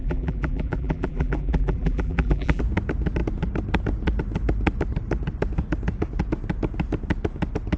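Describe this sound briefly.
Computer keyboard keys clicking in a fast, even run.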